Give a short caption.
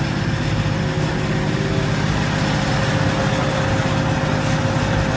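Vehicle engine idling steadily: a low drone with a constant whine above it, unchanging throughout.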